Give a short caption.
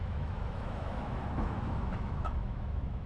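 Street traffic: car and van engines running close by as a steady low rumble.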